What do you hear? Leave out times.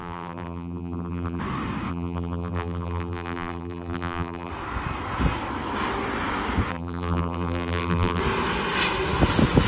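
Jet engines of a Boeing 787 airliner on final approach with landing gear down, passing close overhead.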